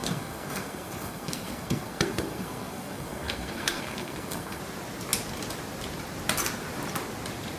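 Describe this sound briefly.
Plastic Lego Technic parts being handled and pressed together by hand.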